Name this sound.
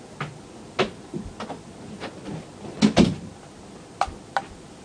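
handling noise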